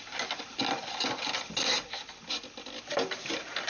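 Rattan cane stakes scraping, rubbing and clicking against each other as they are threaded behind and in front of neighbouring stakes to form a rolled border on a basket's wooden base. The strokes are irregular, with the loudest scrapes about two seconds and three seconds in.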